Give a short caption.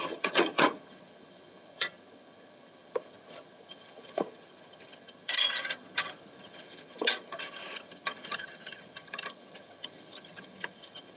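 Scattered metallic clicks and clinks of hand tools, a wrench and a feeler gauge, working on the rocker arms of a Cummins 5.9 diesel during a valve lash adjustment.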